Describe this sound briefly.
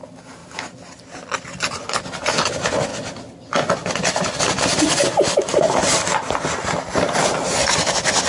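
A cat's claws snagging, crinkling and dragging a crumpled sheet of junk-mail paper across carpet, in irregular bursts.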